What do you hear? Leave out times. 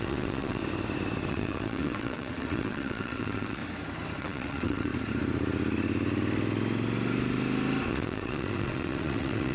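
Triumph Scrambler 1200 XC's 1200 cc parallel-twin engine under way. The revs rise several times as the bike accelerates and drop back at the gear changes and roll-offs.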